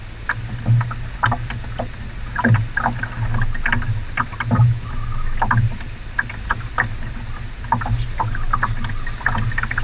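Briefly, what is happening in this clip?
Small waves lapping and slapping against the hull of an aluminium boat drifting with its outboard motor stopped: frequent, irregular small splashes and knocks over a low rumble.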